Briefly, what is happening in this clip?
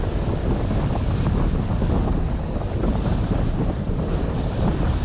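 Wind buffeting a skier's action-camera microphone at speed, with the skis scraping and hissing over packed groomed snow in short, frequent strokes.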